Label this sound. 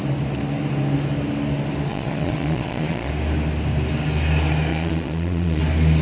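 engine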